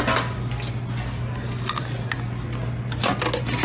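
Metal serving tongs clinking and scraping against a steel steam-table pan while serving greens, in a few separate clinks with the loudest cluster near the end. A steady low hum runs underneath.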